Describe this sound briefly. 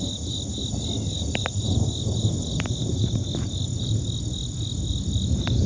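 Chorus of insects, a steady, rapidly pulsing high trill.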